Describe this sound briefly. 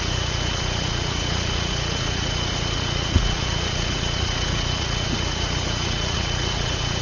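Loud steady hiss of static with a thin, steady high whine, unchanging throughout.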